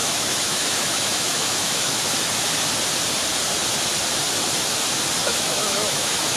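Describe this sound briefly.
A small waterfall running steadily, an even hiss of falling water with no breaks.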